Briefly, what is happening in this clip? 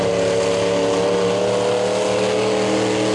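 Lifted mud trucks' engines revving hard while their big mud tyres spin through a mud pit, throwing mud. The engine pitch climbs and falls with the throttle.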